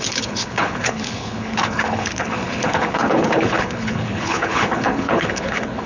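Irregular clicks, rustles and scuffs of a handheld camera being moved and handled, with no steady source behind them.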